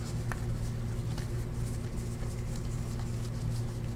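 Football trading cards flipped and slid through by hand in a stack: faint papery rustling and soft ticks, over a steady low hum.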